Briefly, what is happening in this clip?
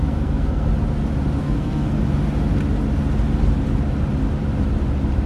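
Road vehicle driving at a steady speed: a continuous low drone of engine and tyres.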